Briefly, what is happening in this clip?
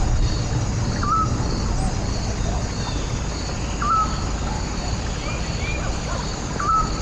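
Crickets chirping in a steady pulsing chorus over a low rumble of wind.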